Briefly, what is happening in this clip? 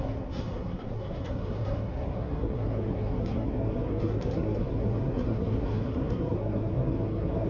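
Diesel engine of a Mercedes-Benz O 530 Citaro city bus running under way.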